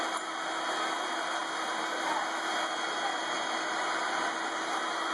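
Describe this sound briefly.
Vacuum cleaner running steadily with a constant hum over a rushing noise.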